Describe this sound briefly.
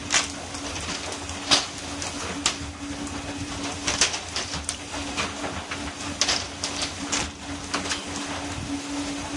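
Fish caught on poles slapping down onto a fishing boat's deck one after another at irregular intervals, over a steady hum from the boat and the constant hiss of water spray along the hull.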